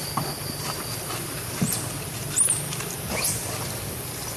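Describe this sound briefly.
Baby macaque giving a few short, high-pitched squeaks.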